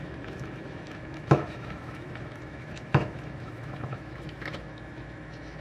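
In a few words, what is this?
ladle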